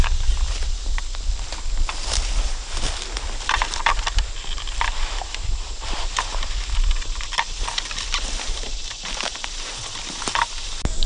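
Irregular crackling and snapping of dry leaves and twigs, made by someone moving through forest undergrowth, over a steady low rumble on the microphone.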